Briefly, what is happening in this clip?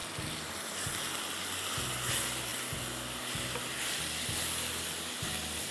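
Sliced tomatoes sizzling in hot oil with fried onions in a wok, stirred with a spatula that scrapes and taps against the pan again and again.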